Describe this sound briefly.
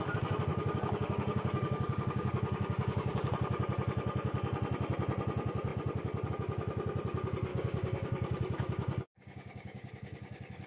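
Royal Enfield Bullet's single-cylinder engine running as the motorcycle rides along, an even rapid thudding.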